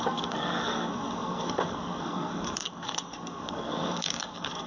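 A 3D-printed HDPE part being pried and peeled by hand off a polypropylene food container, giving a run of sharp plastic clicks and crackles as the print releases from the plastic. The clicks come from about two seconds in, and the loudest are near the end.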